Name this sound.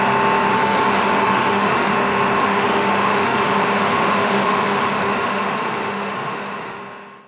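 static noise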